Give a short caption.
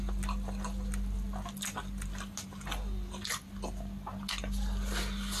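Plastic-gloved hands handling food: dipping into sauce and working rice on a plate, heard as scattered sharp clicks and small wet squishes.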